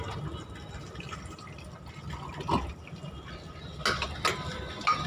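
Thin liquid poured faintly from one plastic bottle into another, thinning paint with spirit. Near the end come several sharp plastic clicks as the bottles and caps are handled.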